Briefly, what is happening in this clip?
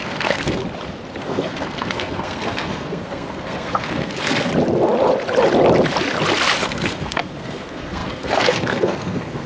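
Water slapping and splashing against a small fishing boat's hull, with wind buffeting the microphone.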